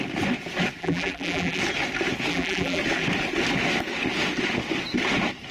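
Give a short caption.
Boiled crawfish rattling and sliding around inside a closed plastic ice chest as it is shaken to coat them with seasoning.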